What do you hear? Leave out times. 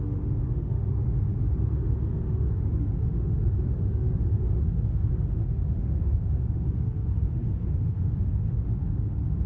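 Inside the cabin of a 2021 Mercedes S-Class cruising at about 165–176 km/h: a loud, steady low rumble of road and running gear, with a faint engine hum over it that dips briefly a couple of times.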